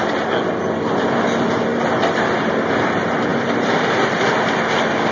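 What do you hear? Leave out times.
Hydraulic excavator with a demolition grapple tearing apart a building's metal frame and walls.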